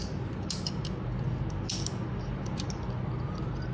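Metal binder clip being handled, its wire handles clicking against the clip: three sharp clicks in the first two seconds, then a few lighter ticks.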